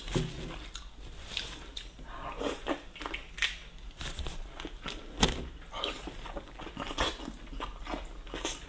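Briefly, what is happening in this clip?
A person peeling and eating large prawns close to the microphone.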